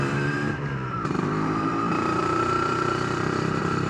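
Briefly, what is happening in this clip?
Yamaha RXZ two-stroke single-cylinder motorcycle engine being ridden, its revs rising and falling several times as the throttle is opened and closed.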